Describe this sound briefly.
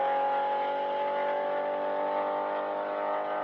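Ferrari Testarossa flat-12 engine through a Fuchs exhaust with race pipes, accelerating hard.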